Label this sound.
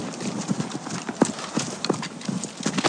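horse hooves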